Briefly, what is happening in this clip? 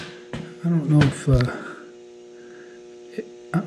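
Steady electrical hum with two tones.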